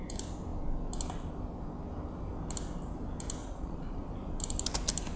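Scattered clicks of a computer mouse and keyboard keys, mostly single clicks with a quick run of several about four and a half seconds in.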